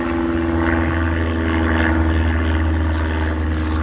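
Airplane flying past, its engine giving a steady drone.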